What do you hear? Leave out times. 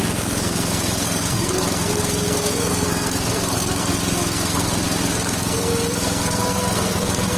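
A 6.5 hp petrol engine running steadily under load, driving a stainless steel screw extruder through a gearbox as it pushes out cracker dough logs.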